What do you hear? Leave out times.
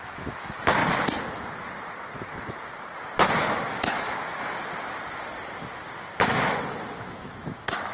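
Consumer canister firework shells, color and salute shells, going off one after another.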